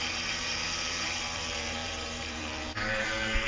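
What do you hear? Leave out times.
Unimat SL-1000's factory 90-watt universal motor driving the spindle in milling mode while a 5/16-inch drill bit cuts into a metal pulley's bore.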